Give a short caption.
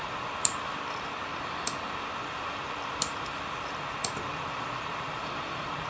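Computer mouse clicking.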